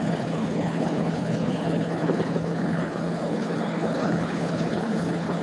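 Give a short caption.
Steady drone of the engine of the vehicle the camera rides in, heard from its cab, with a constant low hum that does not change.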